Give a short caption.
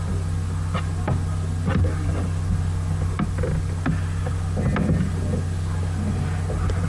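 Steady low hum with scattered short clicks and knocks at irregular intervals.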